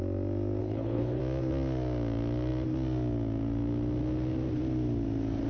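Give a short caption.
Honda 400EX ATV's single-cylinder four-stroke engine pulling hard through the gears.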